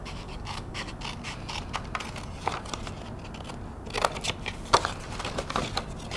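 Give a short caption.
Fine-tip scissors snipping through patterned scrapbook paper: a faint run of short, irregular cuts with scattered sharper clicks.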